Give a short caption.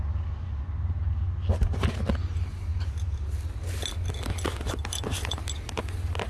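Footsteps and scuffing clicks from someone walking.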